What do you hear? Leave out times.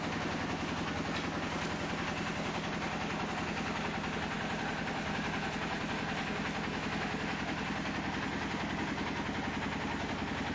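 An engine running steadily at idle, an even low drone that neither rises nor falls.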